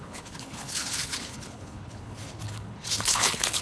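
Paper sandwich wrapper crinkling and a sandwich being bitten and eaten, in two short bursts: about a second in and around three seconds in.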